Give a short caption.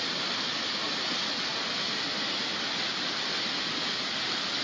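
A muddy flash-flood torrent rushing down a riverbed: a loud, steady rush of churning water.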